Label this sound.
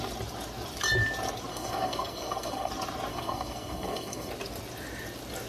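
water tap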